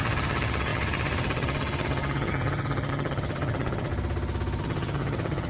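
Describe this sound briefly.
Small air-cooled inboard boat engine running steadily at speed with a rapid, even chugging, over the rush of water along the wooden hull.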